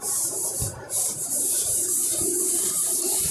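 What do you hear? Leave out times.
Cloth wiping a whiteboard, a steady rubbing hiss as marker writing is erased.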